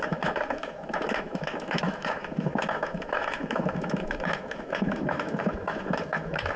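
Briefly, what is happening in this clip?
Underwater crackle of snapping shrimp: dense, irregular clicks.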